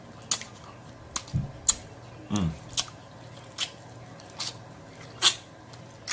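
Close-miked wet mouth smacks and sucking as a person eats pig feet by hand, sucking meat off the bones and fingers, with sharp lip smacks roughly once a second. There are two short low hums of the voice, the second falling in pitch, about one and a half and two and a half seconds in.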